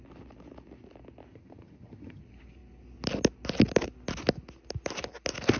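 Long fingernails lightly tapping and scratching on grey leather-grain upholstery, faint at first. From about two and a half seconds in comes a run of louder scratching strokes over coarse woven fabric, the last one the loudest.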